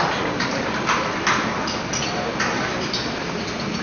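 Light, sharp ticks and clicks at an irregular pace of about two a second, over a faint steady high whine.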